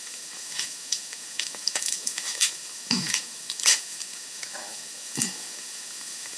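Plastic wrapper and shell of a knock-off Kinder Joy egg being pried open by hand: scattered small crinkles and sharp clicks, the loudest a snap about three and a half seconds in, with a couple of duller knocks.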